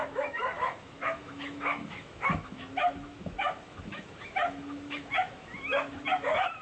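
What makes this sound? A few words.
animal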